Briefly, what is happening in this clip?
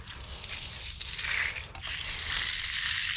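Steel hand trowel sweeping over the surface of fresh, wet concrete, a scraping hiss in repeated strokes of varying length with short breaks between them. It is the finishing stage of the slab, the trowel smoothing and closing the surface.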